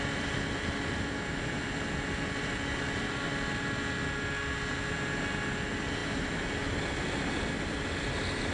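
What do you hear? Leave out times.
Onboard sound of an EPP foam FPV model plane in flight: its motor and propeller whine steadily over heavy wind rush on the airframe-mounted microphone.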